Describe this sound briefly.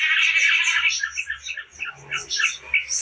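Recorded bird calls for trapping played loudly through an HP6000 horn tweeter (long-funnel treble horn speaker) on a small amplifier.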